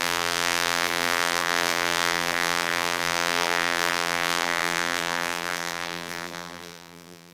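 Congregation applauding, starting at once and dying away about six and a half seconds in.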